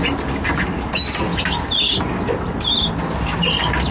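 Young canaries giving a few short, high chirps, spaced out over a few seconds, with faint clicks and rustling from the birds moving about the cage.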